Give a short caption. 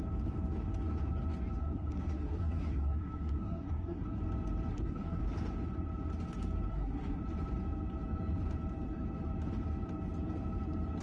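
Airbus A350-900 cabin rumble as the airliner rolls on the ground after landing.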